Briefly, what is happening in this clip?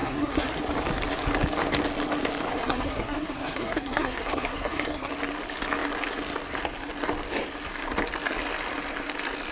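Mountain bike rolling down a gravel track: tyres crunching and rattling over loose stones, with a steady hum throughout.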